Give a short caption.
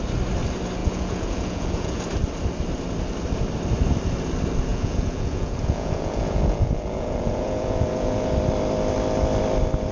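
Vintage moped's small two-stroke engine running under way.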